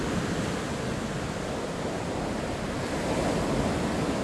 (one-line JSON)
{"title": "Daren Township, Taitung County - Sound of the waves", "date": "2014-09-05 14:18:00", "description": "Sound of the waves, Circular stone coast\nZoom H6 XY + Rode NT4", "latitude": "22.29", "longitude": "120.89", "altitude": "1", "timezone": "Asia/Taipei"}